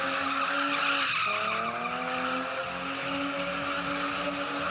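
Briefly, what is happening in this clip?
A BMW spinning in tight circles: the engine is held at high revs while the rear tyres squeal and slide continuously. The revs dip briefly and climb again a few times.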